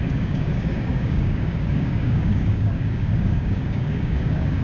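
Steady low rumble inside a Los Angeles Metro light rail car running along street track.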